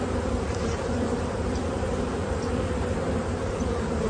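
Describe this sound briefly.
Honeybees humming from an open, well-populated hive: a steady drone.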